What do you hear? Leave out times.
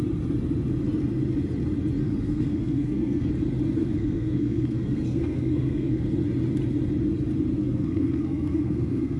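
Steady low rumble of a jet airliner's cabin in flight: engine and airflow noise heard from a window seat.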